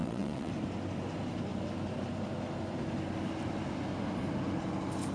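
New Holland TX65 combine harvester running steadily while harvesting wheat: an even engine and machinery drone.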